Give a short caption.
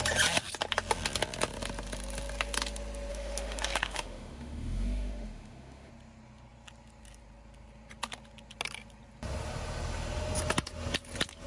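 Car tyre rolling slowly over plastic objects on asphalt, a tub of highlighter pens and squeeze bottles of glue, with repeated sharp cracks and crunches of plastic being crushed over the low running of the car. The sound jumps at several cuts.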